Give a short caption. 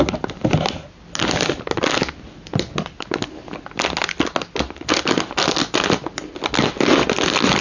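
Cardboard corn starch box being opened by hand: the flaps pulled back and the paper inner bag crinkling and tearing as it is worked and cut open with a knife, in a long run of irregular rustles and crackles.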